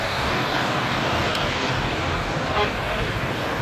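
Steady outdoor street ambience: traffic noise along with faint voices of people gathered in front of a shop.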